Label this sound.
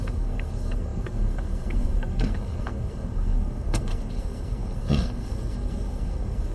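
turn signal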